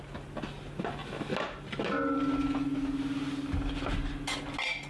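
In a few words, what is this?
vacuum canner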